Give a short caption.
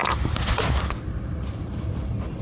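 Scattered small clicks and knocks from a glass pH probe and a plastic calibration-solution vial being handled as the probe is set into the pH 4 fluid.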